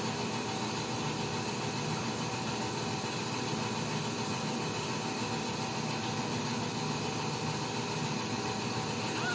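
Steady background hiss with a faint hum. Near the end, a newborn Ragdoll kitten mews: first a faint short mew, then a louder mew that rises and falls.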